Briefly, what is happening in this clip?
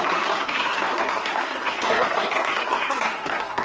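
Audience applauding.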